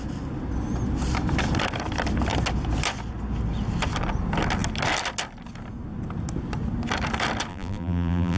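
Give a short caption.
Puffy stickers being peeled off their plastic backing sheet and pressed onto paper.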